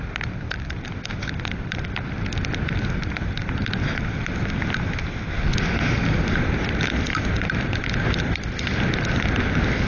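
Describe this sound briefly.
Choppy sea and wind heard from a small boat underway.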